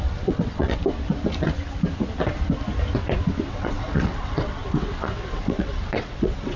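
A rapid, irregular series of light clicks and knocks, several a second, over a low rumble.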